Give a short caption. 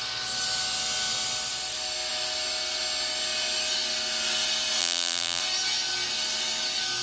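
Shop-built wooden table saw running and ripping a thin strip off a plywood fence rail, with a steady blade-cutting noise over the motor's hum.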